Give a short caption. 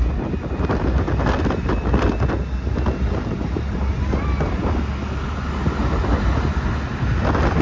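Wind buffeting the microphone in uneven gusts over the steady rumble of a car driving at speed.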